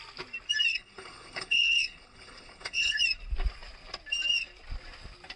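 Hand pump being worked by hand, its handle squeaking once per stroke about every second and a quarter, while water splashes steadily into a steel bucket.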